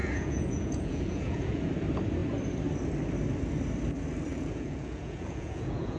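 Steady low engine rumble, with a few faint metallic clicks.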